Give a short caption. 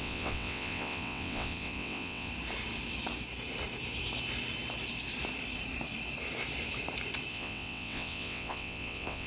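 A steady chorus of night insects such as crickets, trilling on two continuous high tones.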